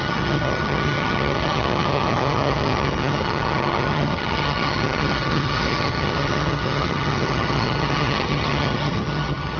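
Boeing 757's jet engines running: a steady rush of engine noise with a thin, steady high whine over it.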